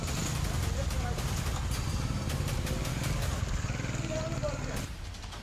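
Street noise: a vehicle engine running with a steady low rumble, mixed with indistinct voices.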